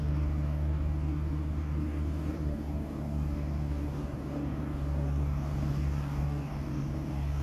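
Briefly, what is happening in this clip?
Engine and road noise of an Isuzu vehicle heard from inside the cabin while it drives along at steady speed: a loud, steady low drone.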